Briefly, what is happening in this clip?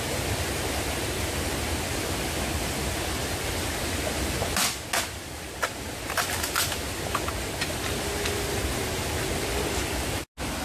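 A steady rushing noise.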